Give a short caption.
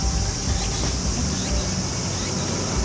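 Insects singing: a steady high trill.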